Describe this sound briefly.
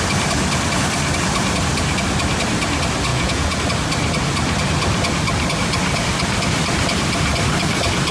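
Maxitrak 1-inch scale Burrell live-steam traction engine's single-cylinder engine running, with a rapid, even ticking beat.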